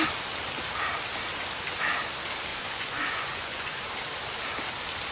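Steady rain falling, a rain ambience from the anime's soundtrack.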